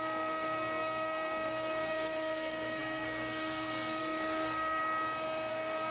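1970s Rockwell/Delta Uniplane running with a steady high-pitched hum. A fainter hiss comes and goes from about one and a half seconds in as a small block of wood is pushed across its cutters.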